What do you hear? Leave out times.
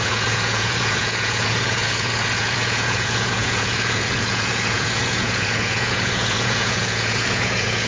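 New Idea 705 Uni System power unit and Uni Chopper forage harvester running steadily under load while chopping standing corn for silage. It is a steady low engine hum under a broad rushing noise from the chopper.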